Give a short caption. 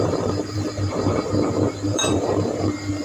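Wooden chopsticks working beef through marinade in a ceramic bowl: wet squishing and stirring, with two sharp clinks of the chopsticks against the bowl.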